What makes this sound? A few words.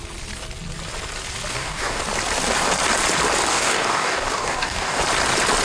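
hose water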